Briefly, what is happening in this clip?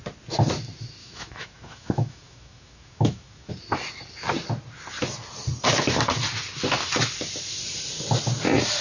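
Hands handling a diamond painting canvas and its protective cover sheet: soft taps and light clicks.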